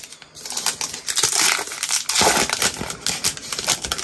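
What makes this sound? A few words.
card pack wrapper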